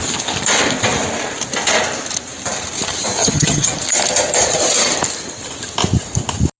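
Hooves of loaded pack donkeys stepping over rocky ground, irregular clops and knocks with scuffing.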